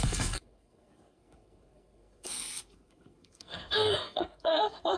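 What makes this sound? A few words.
dog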